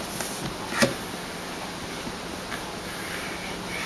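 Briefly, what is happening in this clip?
Hands handling and shifting book-shaped stash boxes on a wooden tabletop: soft rustles and light taps.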